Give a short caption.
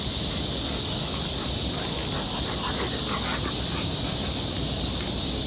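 Insects chirping in a steady, high-pitched chorus.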